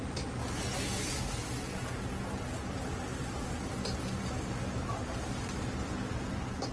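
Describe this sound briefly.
Steady roar of a gas wok burner under a wok of simmering broth, with a few sharp clicks of a metal ladle against the wok.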